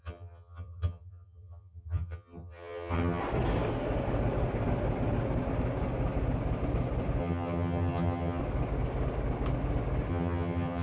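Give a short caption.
A few clicks and knocks.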